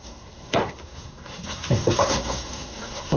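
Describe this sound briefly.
A handful of sharp clicks and light rattles, irregularly spaced, as brake lines are unclipped from their harness clips.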